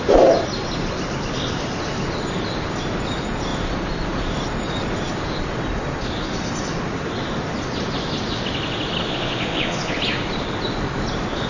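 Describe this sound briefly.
Outdoor nature ambience: a steady background hiss with faint, scattered high bird chirps and calls.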